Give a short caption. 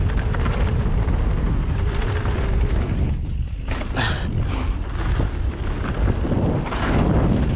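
Wind rushing over the microphone of a mountain bike riding fast down a dirt trail, over a steady rumble of tyres on packed dirt and loose stones, with scattered clicks and rattles.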